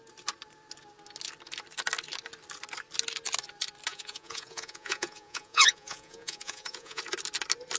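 Irregular clicks, taps and light clattering of hard plastic and metal parts as the Yamaha T-Max 530's belt-drive pinion cover is handled and fitted back over the pinion and toothed belt, with a brief squeak about five and a half seconds in.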